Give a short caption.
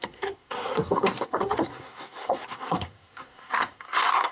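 A wooden drawer and a tray of MDF clamps with threaded steel studs being handled: clattering and metallic jingling from loose washers and nuts in plastic bins, with wooden knocks.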